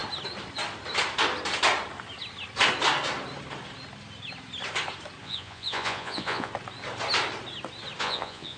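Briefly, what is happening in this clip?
A group of newly hatched ducklings peeping continuously.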